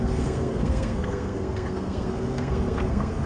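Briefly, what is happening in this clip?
Inside a moving city transit bus: steady low engine and road rumble with a held engine tone, stepping louder a few times.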